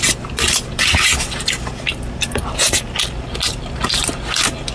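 Close-up eating sounds: a spoon scraping and scooping rice in a plastic meal tray, and chewing, as a few irregular short clicks and scrapes a second.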